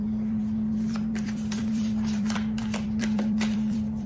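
Tarot cards being shuffled by hand: a run of soft, irregular card clicks and slides, over a steady low hum.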